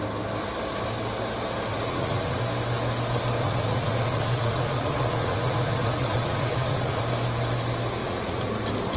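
A recovery truck's winch runs steadily, winding in its cable under heavy load as it drags a car with seized brakes. It stops with a click about eight and a half seconds in.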